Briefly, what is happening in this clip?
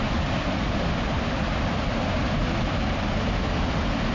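Waterfall rushing steadily: an even wash of falling water.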